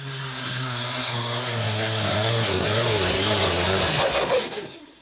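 Pulling tractor's engine running hard as it drags the weight sled past, getting steadily louder. About four seconds in, a few falling tones sound, then the sound fades out.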